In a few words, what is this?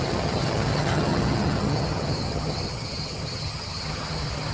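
sea waves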